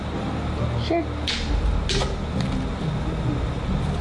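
A few short, hollow knocks of PVC pipe being handled as a long chute is set onto its PVC stand.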